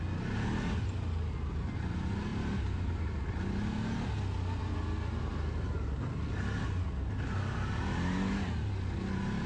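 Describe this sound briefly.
Off-road vehicle engine running continuously over a rough trail.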